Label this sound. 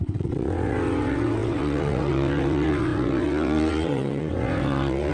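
motorcycle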